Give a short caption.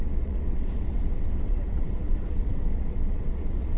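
Steady low rumble of an idling car heard from inside its cabin, even throughout with no distinct events.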